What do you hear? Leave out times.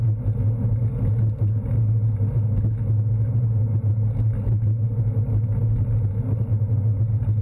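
Steady, loud rumble of riding noise picked up by a handlebar-mounted GoPro Hero 2 on a bicycle moving through city traffic.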